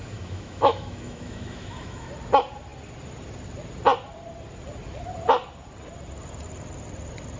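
Rhinoceros hornbill calling: four short, loud barking calls about a second and a half apart, then it stops.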